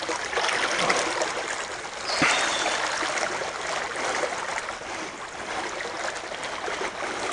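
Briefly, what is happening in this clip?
Shallow, stony creek water running steadily, a continuous even rush.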